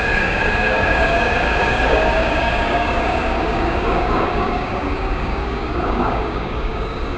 Taipei Station, Zhongzheng District - in the MRT stations